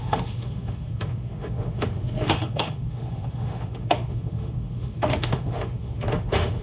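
Irregular clicks and light knocks from hands handling the fabric, tape and plastic hoop of an embroidery machine while the back liner is set and taped down, over a steady low hum.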